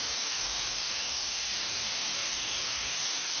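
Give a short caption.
Metropolitan Railway No. 1 steam tank locomotive standing with steam hissing loudly and steadily.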